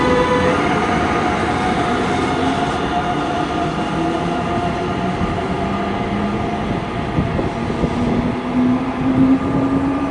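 DB class 146 electric locomotive accelerating away with its train. Its traction motors give a whine that climbs slowly in pitch, over the rumble of the wheels, with a few sharp knocks about two-thirds of the way through.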